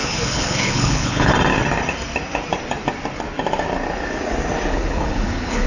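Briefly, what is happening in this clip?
Street traffic with motor vehicle engines running.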